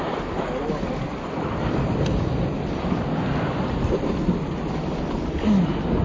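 Steady wind rumbling on the microphone over small waves washing and splashing against jetty rocks.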